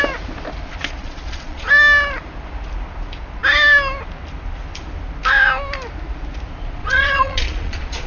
Sobbing of the cat in Vinohrady
Lužická street is one of the most beautiful streets of Vinohrady, if not in whole Prague. In both sides it is line with huge trees full of birds. Today was a bit like in the beginning of the spring. When I was walking down the street Ive heard urgent sobbing of a cat. Finally I found the cat in small opening under the entrance. Somebody from the house has said to me, that he knows the cat. But I have to go there tomorrow again. It seems, that the cat can get out from the cellar.
...the other day the cat was gone * so it is safe